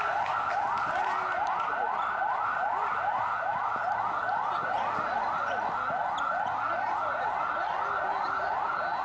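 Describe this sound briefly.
A siren sounding a fast yelp.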